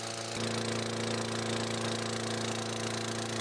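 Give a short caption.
Small petrol engine of a hot-air balloon's inflator fan running steadily while the envelope is cold-inflated.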